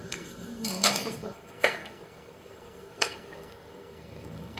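Tableware clinking: spoons and chopsticks knocking against ceramic bowls in three sharp clinks, spread over a couple of seconds.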